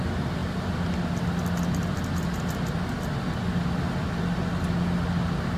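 Steady low mechanical drone and hum of machinery running in a dyno bay, with a few faint light clicks about one and a half to three seconds in.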